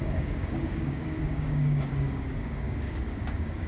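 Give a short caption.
Trolleybus electric traction motor whining while the bus drives, heard from inside the passenger cabin. The whine's pitch rises and falls with the bus's speed, over a steady rumble from the running gear.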